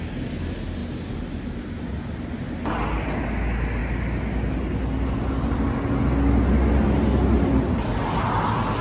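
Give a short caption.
Road traffic noise.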